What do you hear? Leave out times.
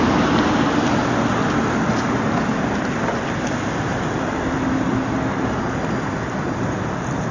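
A car drives past.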